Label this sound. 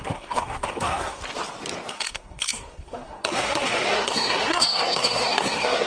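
handgun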